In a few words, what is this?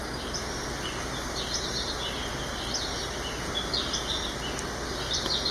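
chirping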